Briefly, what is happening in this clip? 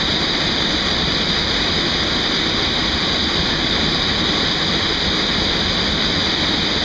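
A canyon waterfall shooting out of a gap in the rock as a powerful jet, rushing with a steady, unbroken roar close by.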